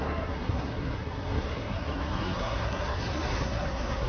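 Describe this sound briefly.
Intermodal freight train's double-stack container and trailer cars rolling past, a steady rumble with wheels clicking over the rail joints.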